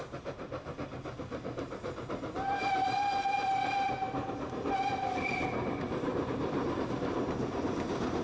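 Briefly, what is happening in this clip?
Danish class F 0-6-0 tank steam locomotive No. 656 working hard as it approaches, its exhaust beating steadily and growing louder as it comes close.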